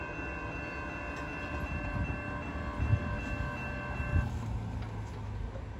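Grade-crossing warning bell ringing steadily over the low rumble of a departing Metra commuter train, the bell cutting off about four seconds in. Midway through, a car rolls over the crossing and gives two thumps as its wheels cross the rails.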